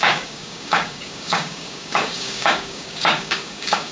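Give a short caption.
Chef's knife chopping green bell pepper on a wooden cutting board.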